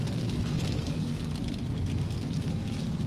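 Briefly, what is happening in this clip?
Inside a car driving in heavy rain: a steady engine hum and road noise, with rain and spray hissing against the windshield and body.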